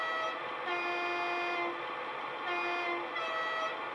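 Two-tone horn of a Class 41 Warship diesel-hydraulic locomotive, from a Loksound V5 DCC sound decoder played through a model locomotive's EM2 speaker. It is sounded as a series of blasts on a high and a low note, the longest about a second, over a steady background of engine sound.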